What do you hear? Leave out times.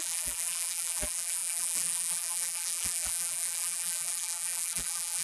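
Gasless flux-core MIG welding arc running with a steady hiss and a few sharp pops.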